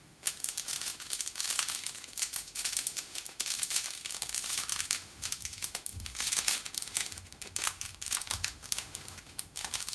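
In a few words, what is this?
plastic bag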